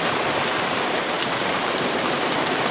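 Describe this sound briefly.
Heavy thunderstorm rain pouring down, a loud, steady, even hiss.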